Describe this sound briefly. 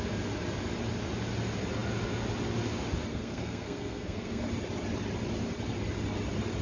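Steady low hum from a diesel passenger train standing at the platform with its engines running.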